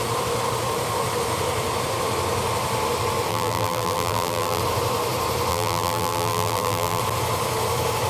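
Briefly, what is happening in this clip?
Lagler Trio three-disc floor sander running steadily under load, its motor and built-in dust vacuum humming over the hiss of coarse 40-grit abrasive sanding a hickory floor panel.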